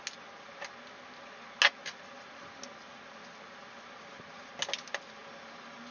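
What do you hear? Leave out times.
L'Oréal Steampod 2.0 steam hair straightener running with a steady hum, broken by several sharp clicks and clacks as the styler and brush are handled.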